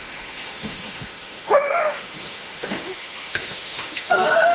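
Bathroom sink tap running with a steady hiss. A short vocal sound comes about two seconds in, and a longer rising vocal sound near the end.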